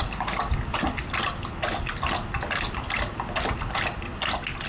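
Dog lapping water from a stainless steel bowl: a quick, irregular run of wet laps and splashes, about three to four a second.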